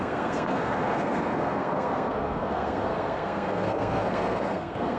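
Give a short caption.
Steady street traffic noise from passing cars and motorcycles.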